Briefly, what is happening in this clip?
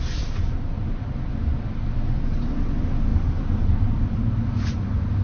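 Steady low rumble inside the cabin of a 2024 Tesla Model Y in traffic, with three brief hisses.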